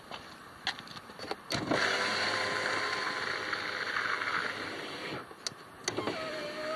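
Newly replaced power window motor in a 2004 Dodge Grand Caravan's driver door, worked from the door switch. After a few switch clicks the motor runs the glass down for about three and a half seconds and stops. After two more clicks it starts again about six seconds in, carrying the glass back up with a slightly rising tone.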